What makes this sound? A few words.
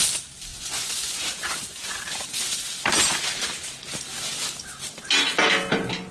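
chainsaw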